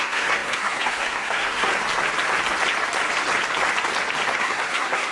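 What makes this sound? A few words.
applause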